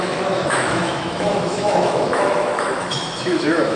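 Table tennis balls clicking off tables and paddles at several tables, irregular sharp taps over a steady hum of voices in a large hall.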